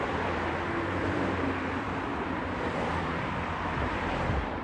cars(each crossing a metal cover on the way) and a tram passing by in opposite direction; micro held low, at ground level